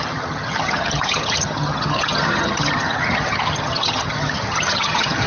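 Hands stirring and rubbing small needle fish in water in a clay bowl to wash them: water sloshing and trickling, with many small, quick splashes.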